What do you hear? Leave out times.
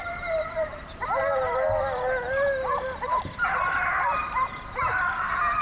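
A pack of deer hounds baying together in a steady chorus of overlapping calls, the sign of hounds running a hot track.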